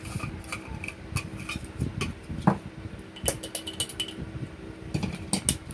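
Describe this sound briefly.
Clicks, taps and knocks of a small glass coffee-grinder jar being handled, its screw lid twisted off and the jar moved about.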